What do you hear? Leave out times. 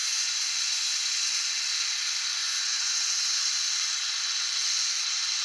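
Oxy-fuel torch flame hissing steadily as it plays into a crucible, melting placer gold.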